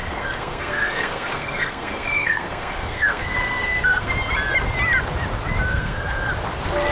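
A flock of waterbirds on the bay calling, many short overlapping calls in quick succession, over a low rumble of wind and water. Near the end a slow peal of church bells begins.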